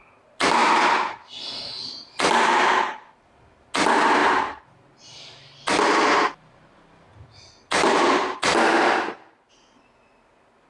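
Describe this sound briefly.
Homemade pre-charged pneumatic air gun, with a fire-extinguisher air tank, firing eight shots in a row.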